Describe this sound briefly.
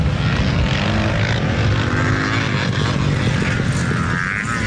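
Classic motocross bikes racing, several engines running at once and revving up and down, with the pitch rising and falling as bikes accelerate and shut off.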